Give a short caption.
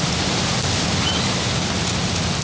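Strong wind blowing over the microphone and through the garden plants: a steady rushing noise with a low rumble, a few faint ticks.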